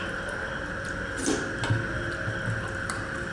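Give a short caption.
Two people eating with their hands: scattered short wet smacks and clicks of fingers being licked and food scooped from small steel bowls, about a dozen spread unevenly, over a steady faint hum.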